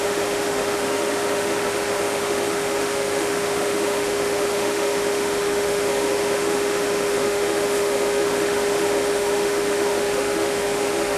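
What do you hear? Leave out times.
Dog grooming dryer running steadily, blowing air onto a poodle's coat for fluff drying, a constant rush of air with a steady motor hum.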